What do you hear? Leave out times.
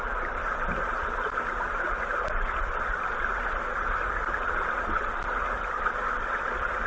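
Steady, muffled rush of river current heard through a camera sitting underwater on the gravel bed, with a deep rumble beneath.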